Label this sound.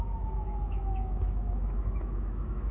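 siren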